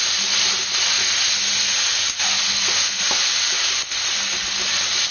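Shallots, garlic, dried red chillies and freshly added tomatoes sizzling in groundnut oil in a steel kadai, stirred with a spoon. The frying is steady, with a few faint ticks of the spoon, as the tomatoes are sautéed until their water cooks off.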